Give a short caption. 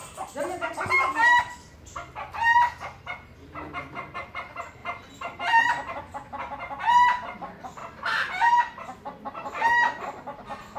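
A squirrel's repeated alarm calls.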